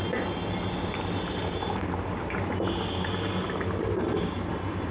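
Besan fulki curry gravy simmering in a pot with faint bubbling over a steady low hum. About three and a half seconds in, a glass lid is set on the pot with a short knock.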